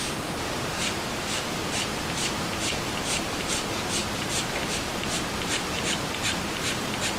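Prismacolor colored pencil scratching on paper in short, light flicking strokes, about two a second, faint and evenly paced.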